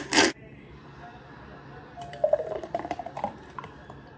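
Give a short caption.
The rim of a cup rubbed and twisted in a bowl of sugar.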